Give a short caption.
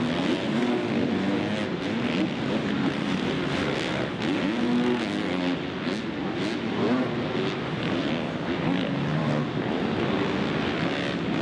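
Motocross bike engines revving hard and backing off over and over, the pitch rising and falling without a break.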